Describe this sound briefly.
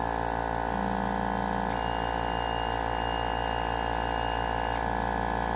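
Homemade pick-and-place machine running a placement job: a steady mechanical drone with short pitched whines from its motors, starting and stopping as the head moves. There are three sharp clicks and one brief hiss along the way.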